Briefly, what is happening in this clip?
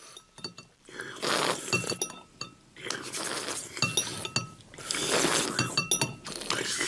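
Spoons clinking and scraping against ceramic soup bowls in scattered faint taps, some with a short ring.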